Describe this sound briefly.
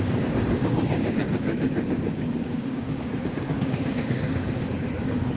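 A train rolling past, its wheels running steadily on the rails, with a steady hum under the rumble.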